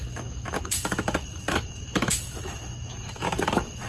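Light handling of small cosmetic packaging, probably lipstick tubes and their boxes: a few short, sharp clicks and taps, about one a second in the first half, over faint rustling.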